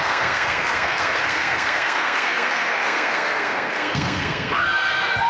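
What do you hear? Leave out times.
A volleyball rally in a reverberant sports hall: a dense din with ball thuds.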